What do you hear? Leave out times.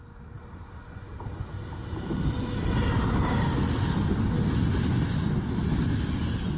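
Intercity passenger train running through the station: a rising rush as it approaches.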